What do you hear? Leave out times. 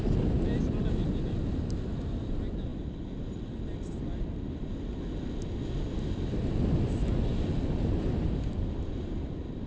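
Wind rushing and buffeting across the microphone of a pole-mounted action camera during a tandem paraglider flight.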